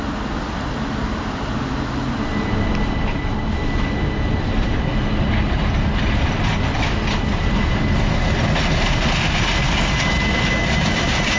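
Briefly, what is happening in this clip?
ÖBB S-Bahn electric multiple unit departing and running past, a rumble of wheels on the rails with a thin steady high-pitched whine.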